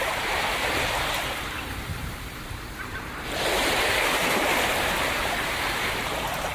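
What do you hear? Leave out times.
Sea waves breaking and washing up on a beach.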